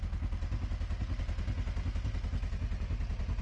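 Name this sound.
motorcycle engine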